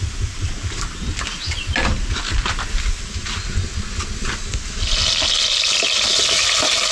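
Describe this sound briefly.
Onions, tomatoes and peppers sizzling in hot oil in a stainless steel pot over a wood fire, stirred with a spatula.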